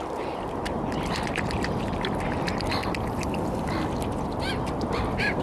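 Waterbirds calling at the water's edge: a handful of short calls, most of them in the second half, among quick light clicks, over a steady low background noise.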